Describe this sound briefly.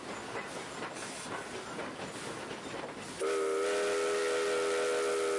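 Steam whistle of Tweetsie Railroad's narrow-gauge steam locomotive No. 12, heard from inside the cab over the steady running and rail clatter.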